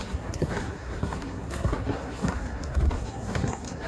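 Footsteps of a person walking along a paved park path, a run of short knocks, with a heavier thump about two and a half seconds in.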